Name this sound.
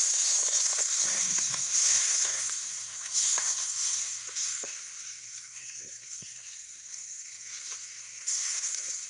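cooking pot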